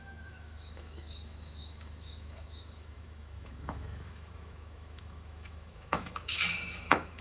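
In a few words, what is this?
chain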